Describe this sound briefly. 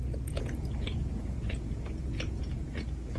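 Instant ramen noodles slurped.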